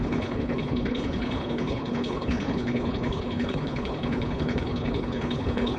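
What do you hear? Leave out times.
A 52-inch Bahama hugger ceiling fan running at speed: a steady motor hum with faint, rapid mechanical ticking and creaking from the spinning fan.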